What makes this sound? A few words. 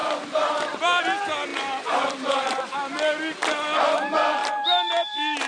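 group singing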